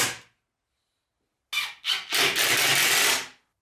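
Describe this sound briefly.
Cordless impact driver hammering screws into a plywood cabinet panel in three bursts.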